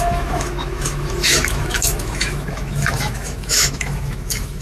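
Close-up chewing and mouth smacks of a person eating fried chicken and rice by hand, with about five short sharp clicks spread through, over a faint steady low hum.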